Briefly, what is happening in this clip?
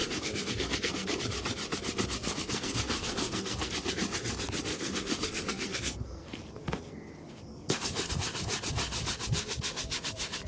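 Stiff bristle shoe brush worked rapidly back and forth over a brown leather shoe, brushing in the polish.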